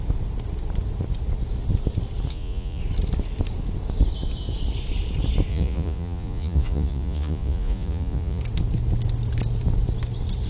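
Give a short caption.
Campfire crackling: wood fire giving off irregular small pops and snaps over a low steady rumble.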